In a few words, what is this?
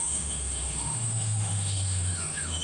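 bird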